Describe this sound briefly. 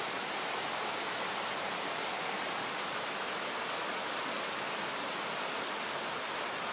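Mountain valley stream rushing and splashing over rock slabs in small cascades: a steady, unbroken rush of white water.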